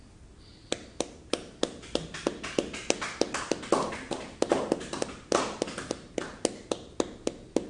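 Computer keyboard keystrokes and mouse clicks: sharp, irregular taps, about three a second, with a few softer rustles in between.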